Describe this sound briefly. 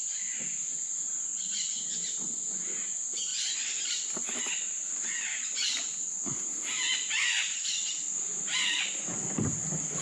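Steady high-pitched insect chorus from the flooded forest.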